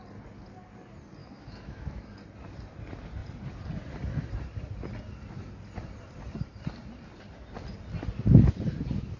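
Footsteps on a tarmac lane from someone walking downhill with a handheld camera, faint and uneven, with a louder low thump near the end. A woman starts speaking just before the end.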